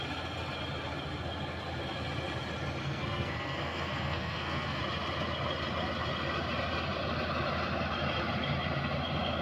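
Changfa rice combine harvester running steadily as it cuts through standing rice, its engine and machinery making a continuous drone. It grows a little louder as the machine comes closer.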